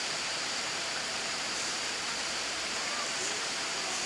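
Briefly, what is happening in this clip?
Steady, loud rush of falling water from an indoor garden waterfall, even and unbroken.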